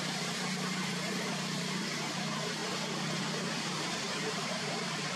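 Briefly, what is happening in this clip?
Steady outdoor background hiss with a constant low hum underneath, with no distinct events.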